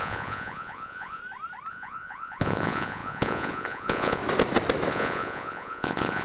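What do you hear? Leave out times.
Aerial firework shells bursting overhead: a series of loud bangs with crackling, several in quick succession.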